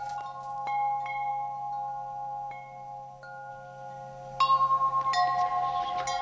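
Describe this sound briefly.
Chimes ringing: single struck notes that ring on and overlap.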